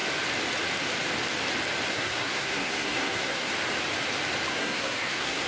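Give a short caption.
Heavy rain falling steadily on an asphalt road and roadside trees.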